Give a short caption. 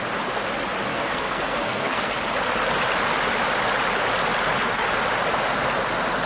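A rocky brook rushing and splashing over and between boulders.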